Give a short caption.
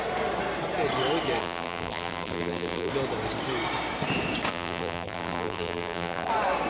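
Badminton play: sharp racket-on-shuttlecock hits and the patter and squeak of shoes on the court floor, over steady chatter and hits from neighbouring courts, echoing in a large hall.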